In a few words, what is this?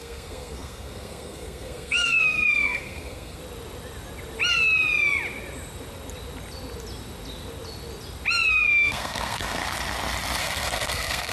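animal call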